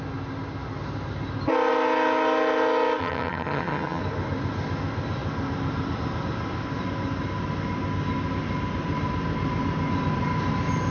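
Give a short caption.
VIA Rail GE P42DC diesel locomotive approaching, its engine rumble growing steadily louder.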